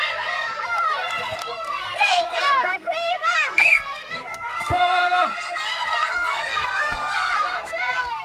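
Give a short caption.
A crowd of children shouting and calling out together as they run about in a game.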